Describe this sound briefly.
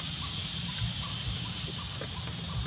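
Outdoor ambience: a steady high hiss over a low rumble, with scattered faint ticks and short chirp-like calls.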